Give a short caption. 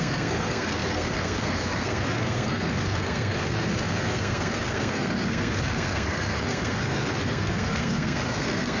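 Heavy rain falling steadily on wet brick paving and the top of a street-food cart.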